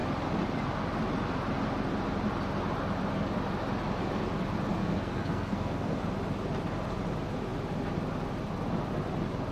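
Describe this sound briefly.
Ride-on miniature train running along its track: a steady rumble and rattle of the wheels and open wooden passenger cars.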